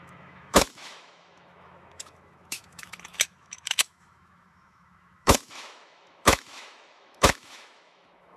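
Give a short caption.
Smith & Wesson M&P9 9mm pistol firing ten single shots, each ringing out briefly.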